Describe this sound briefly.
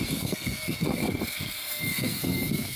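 Radio-controlled scale CV-22 Osprey tiltrotor model flying overhead: a steady high whine from its rotors that drifts slightly in pitch as it passes.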